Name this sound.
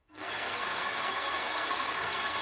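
paint sprayer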